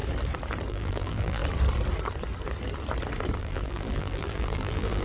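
Rainwater runoff pouring and dripping from a roof edge, a steady splattering with irregular drips over a low rumble. The speaker calls this runoff very loud, loud enough to make the cats uneasy.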